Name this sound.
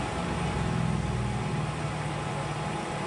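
milling machine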